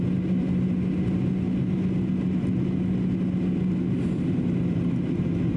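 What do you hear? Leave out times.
Steady cabin noise in a Boeing 737-800 on its descent: the drone of the CFM56-7B turbofan engines with a steady low hum under the rush of air along the fuselage.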